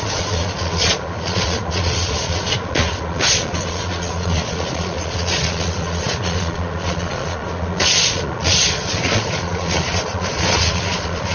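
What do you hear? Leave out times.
Paper being folded and handled by hand.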